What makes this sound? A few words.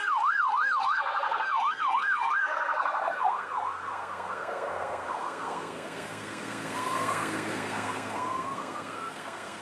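siren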